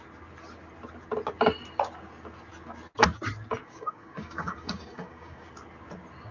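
A few short clicks and knocks, with the sharpest about halfway through, over a faint low hum of room tone.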